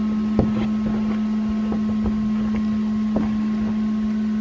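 Steady hum of a running egg incubator, one even tone that does not change, with a couple of faint knocks of handling.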